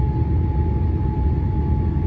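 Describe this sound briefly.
Cabin noise at a window seat of a Boeing 787-8 Dreamliner on descent with flaps extended: a steady, loud, deep rumble of airflow and engines, with a steady high tone running through it.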